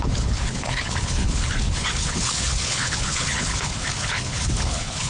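American Bully puppies playing and wrestling in grass, giving short whimpers and yips, with scattered small rustles, over a low rumble.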